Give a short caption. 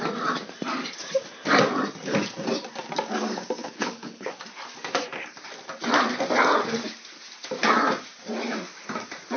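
A small dog making short, excited noises in irregular bursts as it dashes about.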